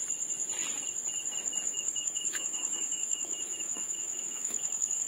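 Crickets trilling steadily: a high-pitched, fast-pulsing trill with a second, lower and fainter pulsing trill under it. A few faint clicks are heard.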